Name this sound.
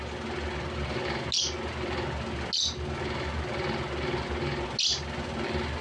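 lovebird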